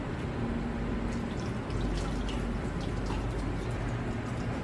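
Tap water running and splashing into a stainless steel sink, a steady rush that starts suddenly.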